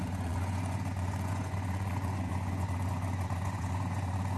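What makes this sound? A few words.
monster truck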